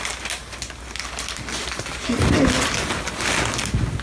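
Rustling and crinkling as a hand rummages inside a filled Christmas stocking among plastic-wrapped small gifts, with a louder bump about halfway through.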